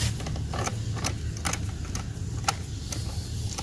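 Mounting nut being threaded by hand onto a stud of an accelerator pedal bracket: scattered small metallic clicks and scrapes at irregular intervals, over a steady low hum.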